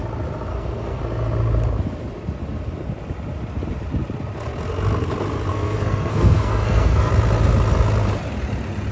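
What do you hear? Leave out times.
JCB 3DX backhoe loader's diesel engine running steadily as the machine drives along a dirt track.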